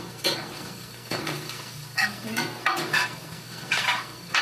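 Kitchen cookware clattering and clinking as someone rummages low in a cabinet, in a string of irregular knocks over a steady low hum.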